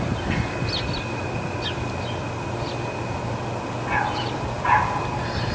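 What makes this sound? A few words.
dog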